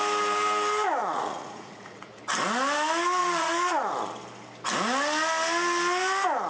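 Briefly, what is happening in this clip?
Dual-action (DA) sander with 80-grit paper running on the edge of a wooden deck board, its whine rising and sagging.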